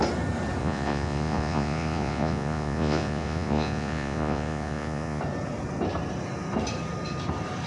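Toei 8800-series tram pulling away, a steady low rumble with its wheels knocking on the track about once a second, fading slightly near the end as it moves off.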